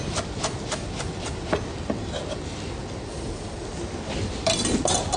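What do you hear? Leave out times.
Kitchen knife chopping basil leaves on a cutting board.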